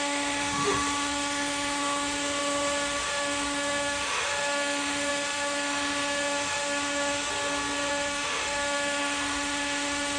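Steady electrical hum of running computer equipment: a pitched drone with several overtones over an even hiss.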